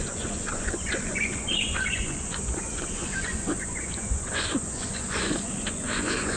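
Steady high-pitched insect buzzing, with a few short bird chirps and soft clicks of chopsticks against a bowl as someone eats.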